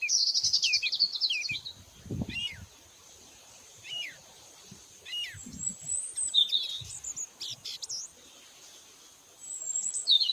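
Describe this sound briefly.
Small songbirds chirping and twittering in short, scattered high calls.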